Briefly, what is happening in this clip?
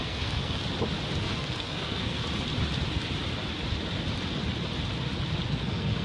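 Steady rain falling on the yard, trees and roof edge.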